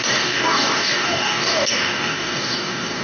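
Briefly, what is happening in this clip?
Spoon and fork clinking against a plate and bowl while eating.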